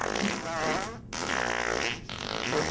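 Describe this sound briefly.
Fart noises blown with the mouth against a hand pressed to the face: a string of short spluttering raspberries.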